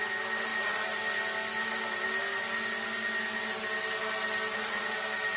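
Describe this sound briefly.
Small quadcopter drone hovering, its propellers giving a steady whine made of several held tones, the pitch shifting slightly now and then.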